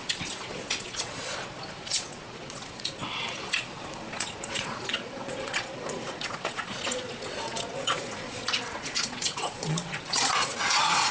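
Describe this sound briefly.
A person chewing and eating rice by hand from a steel plate.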